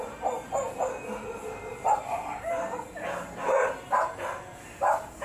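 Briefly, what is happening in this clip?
A dog barking in many short, irregular bursts.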